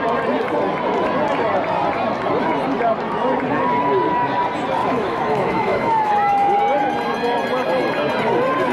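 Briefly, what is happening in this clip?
Crowd noise from a football sideline and stands: many voices talking and shouting over one another.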